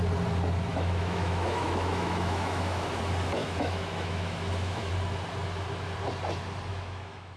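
Diesel engine of a red two-car KiHa 200 series railcar running with a steady low drone as the train pulls away from the station, with a few faint clicks; the sound fades out just before the end.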